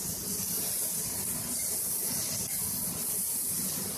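Marinated beef cubes sizzling in oil on a hot flat-top griddle, a steady hiss over a low rumble.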